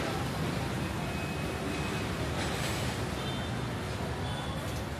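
Steady street traffic noise from passing motor vehicles, a low rumble under an even hiss.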